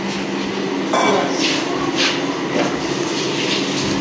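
Steel kitchenware being handled: one sharp, ringing metal knock about half a second in, then several lighter clinks and knocks.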